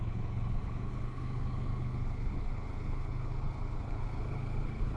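Motorcycle engine running steadily as the bike cruises, its low pulsing note heard from on the bike, with no revving or gear changes.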